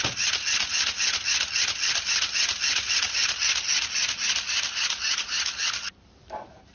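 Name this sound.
toy gears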